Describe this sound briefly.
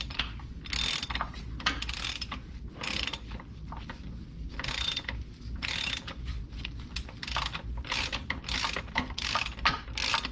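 Hand socket ratchet clicking as a starter mounting bolt is turned in. A few scattered clicks come first.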